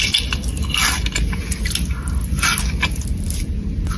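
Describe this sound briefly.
Close-miked bites and chewing of Dubai-style filled chocolate bars: repeated crisp crunches as the chocolate shell and the crunchy pistachio-kataifi filling break between the teeth, over a steady low hum.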